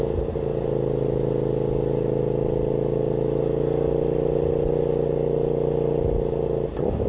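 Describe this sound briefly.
KTM Super Duke's V-twin engine from onboard.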